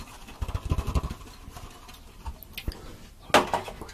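Handling noise from a handheld microphone being moved about: a low rumble about a second in, then a short, sudden noise near the end.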